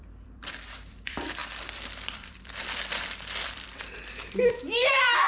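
Gift wrapping and a paper gift bag rustling and crinkling as a present is pulled out, with one sharp crack about one and a half seconds in. Near the end, excited repeated shouts of "Yeah!"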